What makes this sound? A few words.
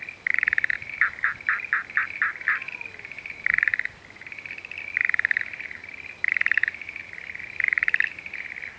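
frog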